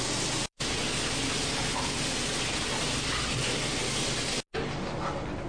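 Steady, even hiss of background noise with no clear pitch or rhythm, dropping out to silence twice for a split second, about half a second in and near four and a half seconds in.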